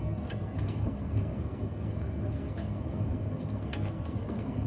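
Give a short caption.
Close-up eating sounds: wet chewing of rice vermicelli noodles, with scattered sharp clicks of chopsticks on a bowl. A steady low hum runs underneath.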